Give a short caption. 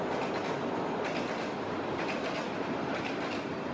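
Container freight train rolling past close by: a steady rumble of the wagons with a rapid run of clicks as the wheels cross the rail joints.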